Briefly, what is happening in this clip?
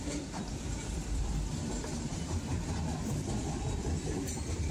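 A train's cars rolling past: a steady rumble of steel wheels on rail, with scattered clicks and brief high-pitched wheel squeals.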